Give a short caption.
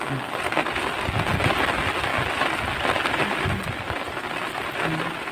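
Rain falling steadily, an even hiss of drops on the field and mud.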